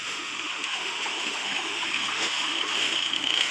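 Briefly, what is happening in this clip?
Steady hiss of rain with scattered sharp clicks and crinkles of a plastic bag being handled.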